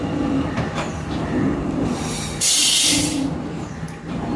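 Roasted rice tipped out of a steel kadai into an aluminium pressure cooker: a loud rushing pour lasting about a second, midway through.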